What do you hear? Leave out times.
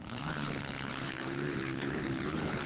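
Motocross dirt bike engines running hard on the track, their pitch wavering with the throttle.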